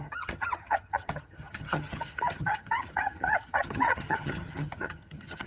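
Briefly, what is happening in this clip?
Litter of three-week-old Bully puppies whining and squealing: many short, high-pitched cries overlapping one another, with brief lulls, over low scuffling bumps.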